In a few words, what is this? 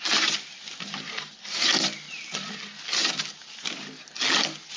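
drawknife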